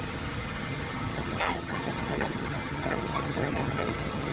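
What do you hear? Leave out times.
Caterpillar 320D excavator's diesel engine running as its steel tracks clank over the trailer ramps and deck.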